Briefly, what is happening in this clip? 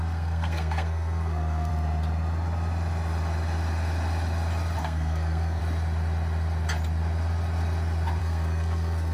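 Bobcat skid-steer loader's engine running steadily under load, with a wavering whine above it. Sharp knocks come now and then as the forks work the brush and stumps.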